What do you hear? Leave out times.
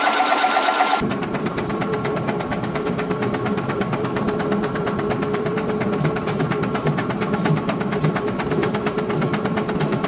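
DTF textile film printer running.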